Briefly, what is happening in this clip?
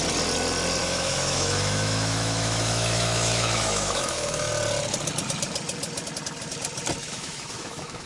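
Small outboard motor on an inflatable boat running.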